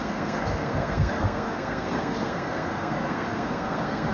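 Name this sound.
background noise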